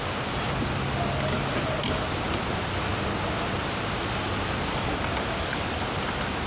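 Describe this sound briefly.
Scattered clicks and knocks of hoses and fittings being handled in a car's engine bay.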